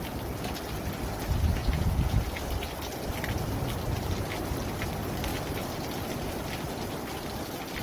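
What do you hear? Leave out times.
Steady rain falling, with single drops ticking close by. A few low rumbles come and go.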